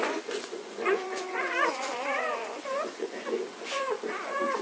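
A litter of newborn puppies whimpering and squeaking, many short high calls overlapping, each rising and falling in pitch.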